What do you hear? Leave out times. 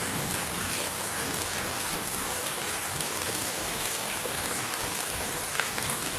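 Heavy rain falling steadily, a dense hiss with many sharp individual drop hits.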